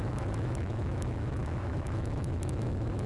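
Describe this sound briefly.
Steady wind rumbling on an outdoor nest-camera microphone, a deep, loud noise with scattered faint clicks.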